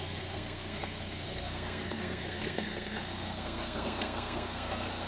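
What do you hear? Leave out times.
Aura Indigo 12D2 12-inch subwoofer, driven by an Aura Fireball D1 600 monoblock at full gain, playing a 30 Hz test tone.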